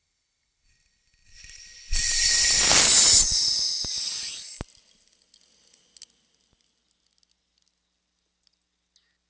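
Sudden loud hiss of a high-pressure water chamber being vented from about 5,000 psi down to zero. It starts about one and a half seconds in, is loudest for about a second, then fades over the next second and a half and ends with a click.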